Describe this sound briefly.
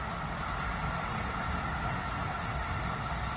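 Passenger train running at steady speed: a continuous low rumble of wheels on the track, with a steady hum above it.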